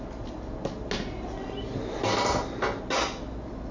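Hard plastic clicks and clacks from a clear acrylic card stand and card holder being handled and set down on the table: two light clicks about a second in, a clattering burst a little after two seconds, and one sharp clack about three seconds in.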